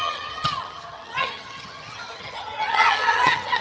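Volleyball rally in an indoor arena: players' short calls echo around the hall, with a few sharp knocks of the ball being hit.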